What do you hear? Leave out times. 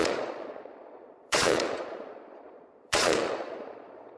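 Anderson Manufacturing Dissipator AR-15 rifle with a 16-inch barrel firing single semi-automatic shots.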